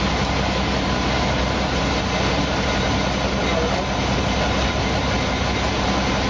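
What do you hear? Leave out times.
Old Malaxa 1000 diesel railcar running at a steady speed, heard inside the cab: a constant diesel engine drone with wheel and rail running noise.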